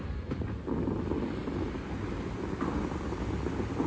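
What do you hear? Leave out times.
Steady rushing of the fountain's water jets and falling spray, with wind buffeting the microphone as a low rumble.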